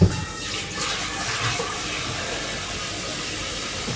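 Water running from a kitchen tap in a steady stream, filling a container with water for the oden pot, after a brief knock at the start.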